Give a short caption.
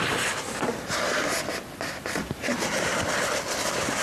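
Paper towel rubbing over a glued wooden joint, wiping away glue squeeze-out in short, irregular strokes, with a few light knocks.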